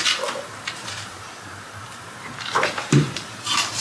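A few light wooden knocks and taps as a wooden plaque with glued-on wooden block feet is handled and set against the table, the loudest a dull knock about three seconds in.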